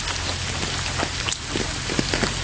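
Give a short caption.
Steady rain falling, an even hiss with frequent sharp taps of single drops landing close by, over a low rumble.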